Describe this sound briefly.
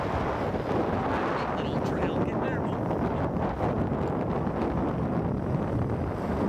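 Heavy, steady wind noise on the microphone of a moped moving at riding speed, with the moped's small engine running underneath.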